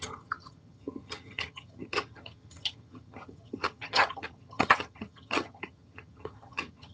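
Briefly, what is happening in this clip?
A person chewing and biting takeout Chinese food close to the microphone, with crunching.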